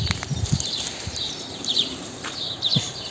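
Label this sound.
bird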